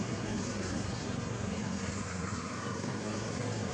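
Steady low background rumble with a faint hum and no distinct events, like distant traffic or machinery.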